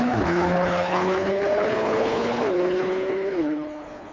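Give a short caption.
McLaren 720S twin-turbo V8 on its standard exhaust accelerating hard, its pitch climbing.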